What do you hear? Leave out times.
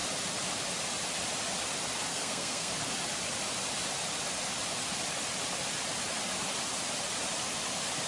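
Small mountain waterfall and cascade pouring into a rocky stream pool: a steady rush of falling and splashing water.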